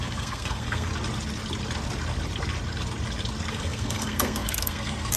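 Gasoline pouring steadily into the fuel tank of a Honda G300 small engine, with a few light clicks near the end.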